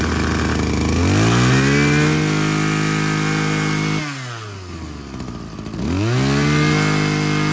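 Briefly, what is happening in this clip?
Mitsubishi TU26 brush cutter's small two-stroke engine idling.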